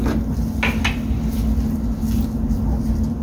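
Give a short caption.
A few light clicks and taps from handling a glass reagent bottle and a plastic pipette, over a steady low hum.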